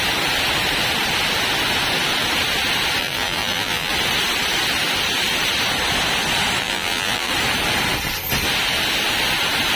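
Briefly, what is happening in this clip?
Borewell drilling rig running, with a steady, loud hiss of air and spray blowing out of the bore.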